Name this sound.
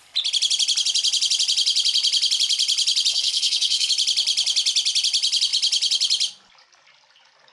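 songbird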